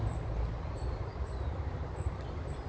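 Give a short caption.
Muffled hoofbeats of a horse cantering on arena sand over a low outdoor rumble.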